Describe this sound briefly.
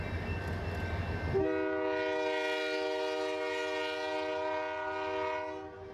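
Diesel freight locomotive horn sounding the grade-crossing signal, long, long, short, long, over a steady ringing crossing bell. After the last long blast, the diesel locomotives rumble past.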